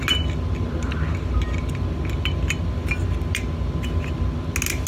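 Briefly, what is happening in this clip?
Pliers clicking and scraping on the metal lug nut of a ceiling fan light kit as it is worked loose, with small metallic clinks.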